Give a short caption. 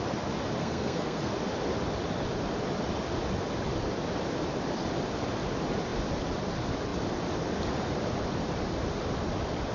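Steady rushing of the Yoshino River's main current, an even wash of water noise with no distinct events.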